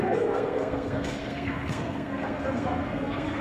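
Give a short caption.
A soccer ball being kicked and bouncing on a hard indoor floor, many scattered knocks in a large hall, over a murmur of players' voices. Short high squeaks come now and then, and a steady low hum runs underneath.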